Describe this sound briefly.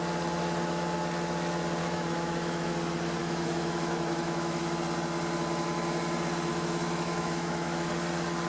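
Prochem Performer 405 truck-mount carpet cleaner running steadily: its Nissan A15 engine driving the Sutorbilt vacuum blower and Cat pump, giving a loud, even drone with a strong low hum. The unit is working under load, with the pump at about 500 psi and the blower pulling vacuum.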